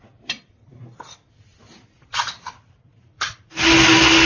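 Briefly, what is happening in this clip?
A few light knocks and clicks of a wooden handle block being handled and fitted against a blade tang.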